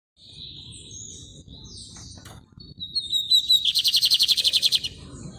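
Male lined seedeater (bigodinho) singing: a few soft high notes, then about three seconds in a loud, fast, metallic run of rapidly repeated notes lasting about two seconds.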